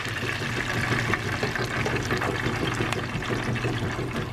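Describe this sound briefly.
Chicken wings deep-frying in hot oil, a steady sizzle and bubbling with many small crackles.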